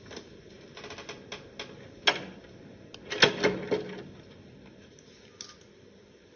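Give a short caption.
Irregular sharp clicks and knocks over quiet room tone.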